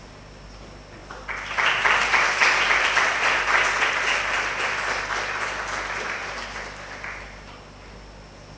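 Audience applauding, starting about a second in, strongest at first and fading out over about six seconds.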